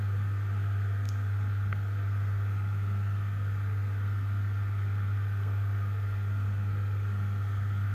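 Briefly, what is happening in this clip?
Refrigerator running with a steady low hum and a fainter higher whir above it, unchanging throughout.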